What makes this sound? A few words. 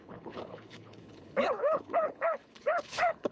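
dog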